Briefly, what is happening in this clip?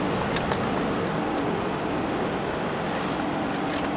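Steady engine and road noise inside the cab of a 5-ton wing-body truck moving slowly, with a few faint sharp clicks.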